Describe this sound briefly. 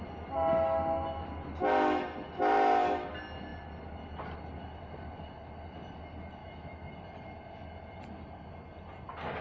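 Diesel locomotive horn sounding short blasts, mostly in pairs.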